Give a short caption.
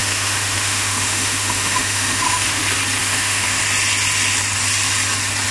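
Belt sander running with a steady motor hum while an iron bar is pressed flat against the abrasive belt, giving a grinding hiss as it strips black mill scale from the metal.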